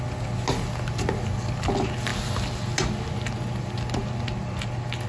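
Large shrimp sizzling in garlic-butter sauce in a wok while a wooden spatula stirs them. The spatula gives two sharp knocks against the pan, the louder one about two and a half seconds in, plus several lighter ticks.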